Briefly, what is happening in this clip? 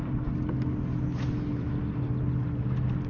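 Boat motor humming steadily.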